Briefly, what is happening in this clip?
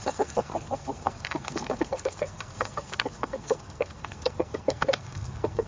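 Chickens clucking as they feed, in quick runs of short clucks.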